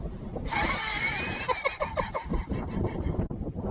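Wind rumbling on the microphone, with a person laughing in a quick run of short 'ha' pulses about two seconds in.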